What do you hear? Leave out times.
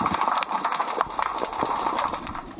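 Continuous underwater crackling and clicking of small rocks rolling across the sea floor as the current and tide move them.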